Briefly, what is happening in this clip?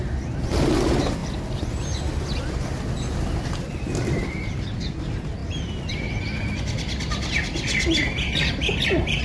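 A flock of rock pigeons feeding.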